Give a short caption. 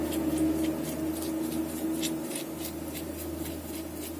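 Paintbrush dabbing and scrubbing dark green paint onto a rough rock-textured diorama cliff.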